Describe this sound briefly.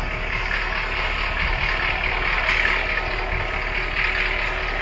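Tour coach engine and road noise, a low uneven rumble as heard from inside the moving coach.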